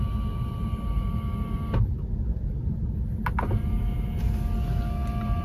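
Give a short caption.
BYD Dolphin's motorised rotating infotainment screen.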